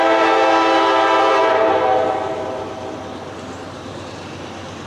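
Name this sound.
train horn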